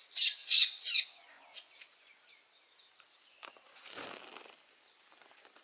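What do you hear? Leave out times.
Rustling of grass and leaves as someone walks through overgrown vegetation.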